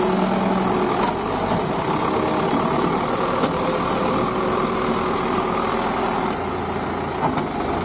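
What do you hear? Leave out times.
An engine running at a steady idle with a knocking beat.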